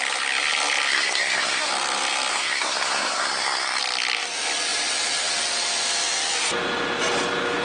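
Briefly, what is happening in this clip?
Bosch Bulldog Xtreme hammer drill running steadily, drilling a 3/16-inch masonry bit into the concrete foundation to take a Tapcon screw.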